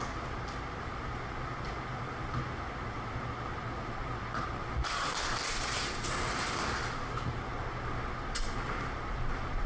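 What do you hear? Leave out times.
Hands handling trading cards and their plastic holders and packaging: scattered crinkling and clicking.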